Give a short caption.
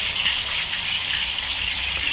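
Marinated singhara fish pieces frying in hot oil: a steady sizzle.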